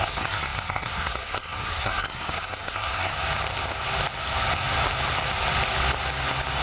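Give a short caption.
WDG-4 diesel locomotive, an EMD 16-cylinder two-stroke diesel, approaching under power. Its steady low engine drone grows louder over a dense, even hiss.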